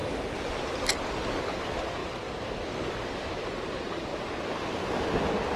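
Sea surf washing against a rocky shoreline, a steady rushing noise, with one short sharp click about a second in.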